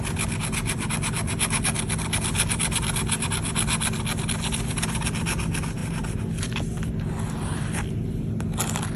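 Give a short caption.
Metal scratcher tool scraping the latex coating off a scratch-off lottery ticket in rapid short strokes, a faint continuous rasp that pauses briefly a couple of times.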